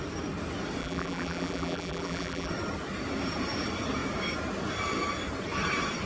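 Freight train of loaded log wagons rolling past with a steady rumble of wheels on rail. Thin, high wheel squeals come and go over it.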